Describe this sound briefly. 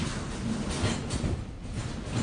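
Freight train of container flat wagons rolling past close by, its steel wheels clattering over the rail joints in a repeating clickety-clack over a steady rumble.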